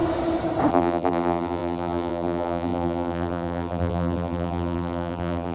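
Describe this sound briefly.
Steady hum inside a Kawasaki–CRRC Sifang CT251 metro car.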